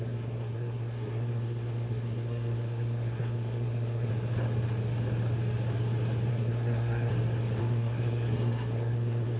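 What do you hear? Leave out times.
Diesel locomotive running at speed, heard from its front end.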